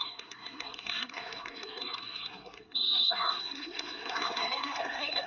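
A crowd of girls shouting and cheering across the court, with one short, loud whistle blast about two and a half seconds in.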